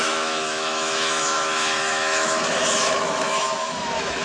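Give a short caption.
NASCAR Cup car's V8 held at high revs during a victory burnout, its rear tyres spinning in smoke. The engine note stays high and fairly steady.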